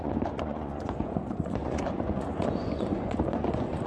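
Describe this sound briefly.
Firecrackers going off in rapid succession: a dense, irregular crackle of sharp pops that grows thicker and louder.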